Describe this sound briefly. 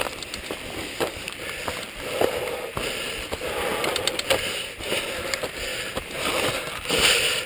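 Footsteps crunching on loose dirt and gravel while a mountain bike is pushed alongside on its knobby tyres, with many small irregular clicks and crackles.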